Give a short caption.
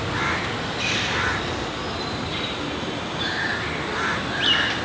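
Street ambience with crows cawing now and then.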